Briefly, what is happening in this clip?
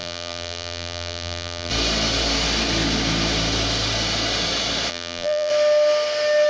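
CNC router spindle cutting into wood.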